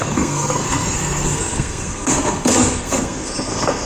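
Plastic back cover of an LED TV being handled and lifted after its screws are out: a few sharp clicks and knocks, the loudest two about two and a half seconds in.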